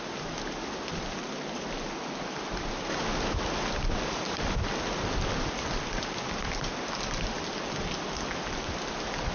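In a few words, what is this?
footsteps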